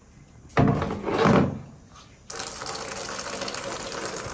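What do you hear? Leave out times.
Wall tap running into a red plastic basin, filling it with a steady splashing of water.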